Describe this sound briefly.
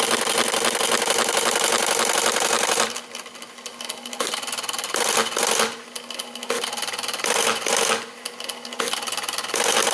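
Commodore VC-1520 four-colour ballpoint pen plotter drawing: its stepper motors buzz in many short bursts as the pen carriage and paper roll move.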